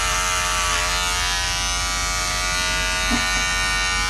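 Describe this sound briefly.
Electric beard trimmer buzzing steadily as it cuts hair on a head, its pitch dipping slightly now and then.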